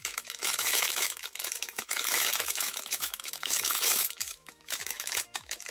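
Thin foil blind-box pouch crinkled and handled: dense, crisp crackling of the metallic foil, easing off near the end.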